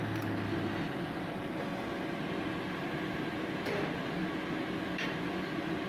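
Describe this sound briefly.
Steady hum of a Multipro MIG-MAG 250NF G-KR inverter welder powered on and idling, its cooling fan running.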